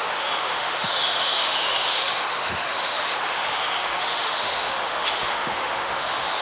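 Forest ambience: a steady hiss with several high, rapid trilling calls that come and go every second or so.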